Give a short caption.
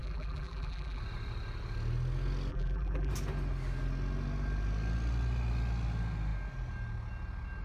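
Fire engine's diesel engine idling, a steady low hum that swells and eases as it is passed.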